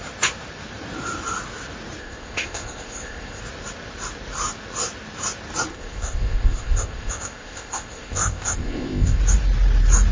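Graphite pencil scratching on sketchbook paper in short, quick, irregular strokes, faint. A low rumble joins from about five and a half seconds in and grows near the end.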